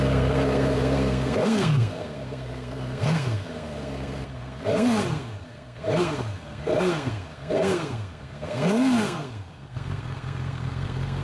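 BMW S1000R's 999 cc inline-four engine idling, then revved with about seven quick throttle blips, each spinning up and dropping straight back, before settling to a steady idle near the end.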